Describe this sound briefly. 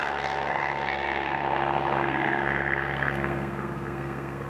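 Van's RV-9A single-engine propeller airplane doing a flyby.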